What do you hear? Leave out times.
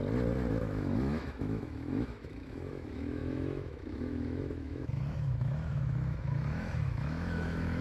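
Enduro dirt bike engines revving up and down with the throttle as the bikes pick their way one after another along a rough, muddy track, with clatter from the bikes over the ground.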